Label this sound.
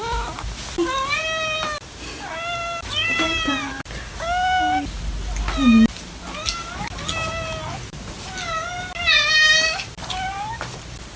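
cat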